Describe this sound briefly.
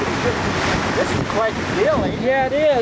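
Wind buffeting the microphone, a steady rough rush.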